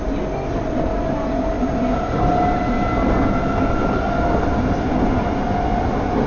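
Running noise inside an Osaka Municipal Subway 23 series car on the underground Yotsubashi Line: a steady rumble of wheels on rail, with faint whining tones from the drive gear that swell slightly in the middle and fade.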